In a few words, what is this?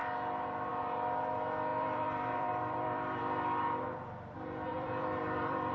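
train horn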